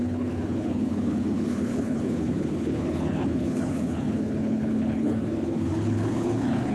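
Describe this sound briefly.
Dirt late model race car engines running at low speed, their pitch rising and falling as the cars rev up and roll under caution.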